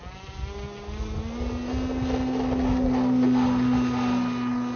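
Electric motor and pusher propeller of a half-scale RQ-7 Shadow RC plane throttling up for takeoff. It starts as a whine rising in pitch over the first two seconds, then settles into a steady drone that grows louder toward the middle and eases a little near the end.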